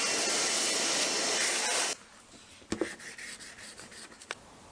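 Vacuum cleaner running with its crevice nozzle sucking up water from the boat's bilge, a steady hiss that starts and cuts off abruptly about two seconds in. Then a couple of light knocks.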